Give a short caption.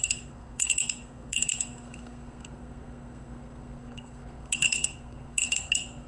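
Pointed nail rings tapping on a mug, a quick clinking run of taps with a bright ring to each one. The taps come in bursts.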